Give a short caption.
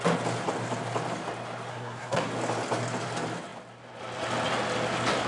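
Bakery dough-rolling machine running with a steady motor hum.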